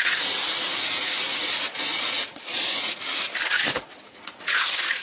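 Aerosol spray paint can spraying: one hiss of about two seconds, then a few short bursts, and a last hiss of about a second near the end.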